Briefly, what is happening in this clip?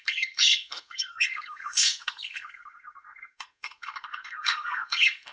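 Budgerigar chattering: a steady stream of short chirps and warbling, broken by sharp, loud squawks and a few sharp clicks.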